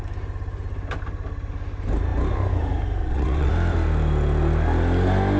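X-Pro Vader 125cc single-cylinder engine running at a steady, pulsing idle, then louder from about two seconds in, with the revs rising and falling near the end.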